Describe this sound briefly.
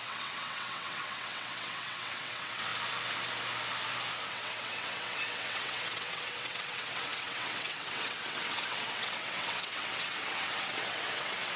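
Many toy trains running on a large model railroad layout: a steady clatter of wheels on track and whirring of small motors over a constant low hum.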